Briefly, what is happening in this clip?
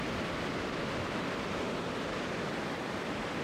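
Ocean surf breaking, heard as a steady, even wash of noise with no separate crashes standing out.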